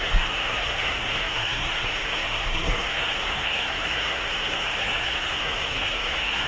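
Small waterfall on a mountain stream splashing into a pool, a steady rushing of water. Two brief low thumps come about half a second and two and a half seconds in.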